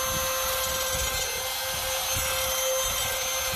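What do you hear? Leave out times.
Drill Master trim router running at a steady high whine while its V-bit cuts along the slot of an aluminium extrusion, with uneven scraping and rumbling as the metal is fed past the bit.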